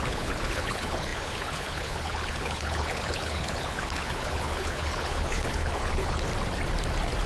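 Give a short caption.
Bath water flowing and trickling steadily, with scattered small drips, over a low steady rumble.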